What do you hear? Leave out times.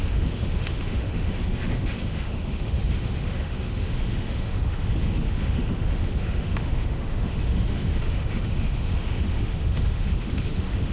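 Wind buffeting the microphone: a steady low rumble with faint scattered ticks.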